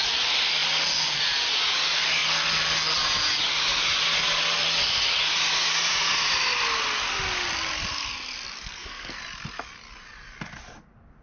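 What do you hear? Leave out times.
Electric angle grinder with an abrasive disc sanding across a fir board.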